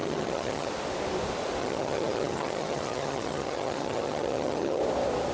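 Wind-driven grass and brush fire burning: a steady rushing noise, swelling slightly about four and a half seconds in.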